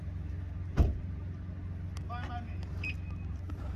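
Steady low mechanical hum, with one sharp, loud thump about a second in.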